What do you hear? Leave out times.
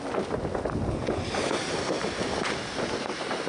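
Many distant fireworks and firecrackers going off at once: a continuous dense crackle of pops with no single loud bang standing out.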